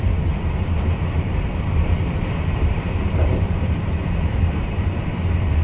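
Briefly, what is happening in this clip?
Steady low rumble of an NS VIRM double-deck electric train running on the track, heard from inside the driver's cab, with a few scattered sharp ticks.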